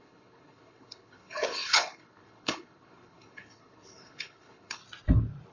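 Hands handling phone packaging, plastic and cardboard: a short rustle, a few light clicks and taps, and a dull thump about five seconds in.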